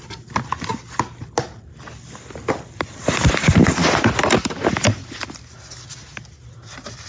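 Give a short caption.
Clicks and rustling from handling a plastic DVD case and its disc.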